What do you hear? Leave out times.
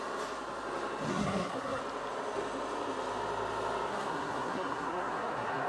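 Radio-controlled model truck with an engine sound module.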